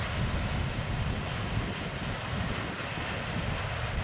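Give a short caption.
A freight train hauled by MBC Ge 4/4 electric locomotives passes: a loud, steady rumble of wheels, wagons and motors that slowly fades as the train draws away.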